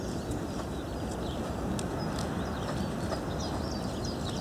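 A horse trotting, its hoofbeats falling on rubber-chip arena footing, with small birds chirping.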